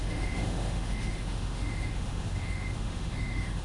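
Truck reversing alarm beeping, a single high tone repeating about every three-quarters of a second, over a steady low rumble.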